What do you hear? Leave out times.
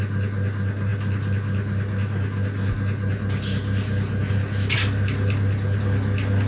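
Hands massaging a man's neck and shoulders, with a few short sharp hand taps over a steady low hum.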